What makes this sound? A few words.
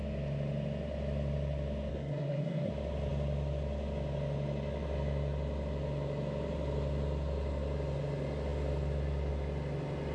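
engine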